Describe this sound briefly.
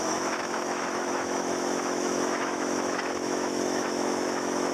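Motor scooter's engine running steadily at cruising speed, heard from on board, with an even rush of wind and road noise.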